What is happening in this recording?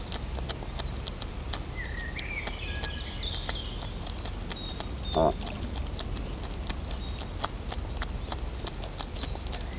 Soundscapes > Nature
Geese Munching Grass (Bedgebury Forest)
📍 Bedgebury Pinetum & Forest, England 15.05.2025 12.51pm Recorded using a pair of DPA 4060s on Zoom F6